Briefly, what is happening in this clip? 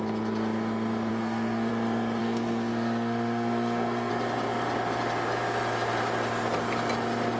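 Car engine pulling up a steep road in a low gear, heard from inside the cabin.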